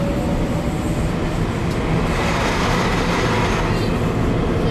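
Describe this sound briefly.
Duewag R1.1 low-floor tram running between stops, heard from inside the car: a steady rumble of wheels on rail.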